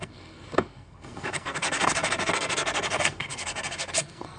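Orange plastic scraper scraping dried super glue residue off a hard plastic case in quick, repeated strokes, plastic on plastic. The strokes are faint at first, come thick from about one and a half seconds in, and pause briefly past the middle.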